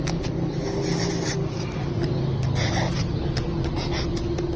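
Wooden graphite pencil scratching on paper in short irregular strokes as lines and numerals are drawn, over a faint steady low hum.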